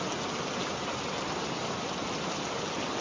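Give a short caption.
Steady rain falling, an even hiss of many fine drop splashes that neither builds nor fades.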